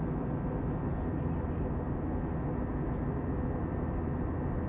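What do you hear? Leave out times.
Steady cabin noise of an Airbus A321-211 in flight, heard from inside the cabin: the low rumble and rush of its CFM56 turbofan engines, with several steady tones humming over it.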